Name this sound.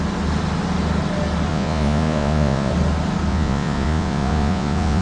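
machine hum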